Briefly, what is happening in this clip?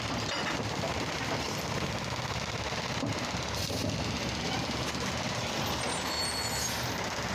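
Automated side-loader garbage truck running, its diesel engine and hydraulic arm working as carts are lifted and dumped into the hopper, with a few sharp knocks.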